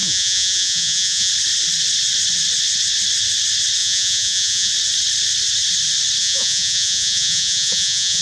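Loud, steady, high-pitched drone of an insect chorus, with a few faint short low sounds beneath it.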